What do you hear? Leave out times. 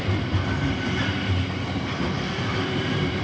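Container freight train's wagons rolling past close by: a steady rumble and clatter of wheels over the rails, with a faint high squeal from the wheels and sharper clicks as the bogies cross rail joints.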